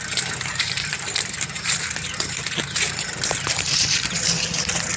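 A bicycle wheeled along a paved road, ticking and rattling, over a steady low engine hum from an approaching bus.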